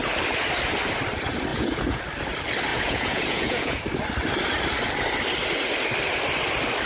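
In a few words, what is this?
sea waves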